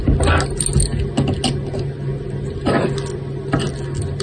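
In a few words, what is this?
handling noise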